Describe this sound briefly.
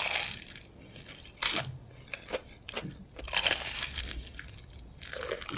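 Close-miked crunching and chewing of breaded, deep-fried cheese sticks and cheese rings, the crisp crumb coating crackling with each bite.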